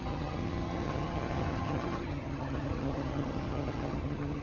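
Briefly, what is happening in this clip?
Motorcycle engine heard from the rider's seat while accelerating through the gears.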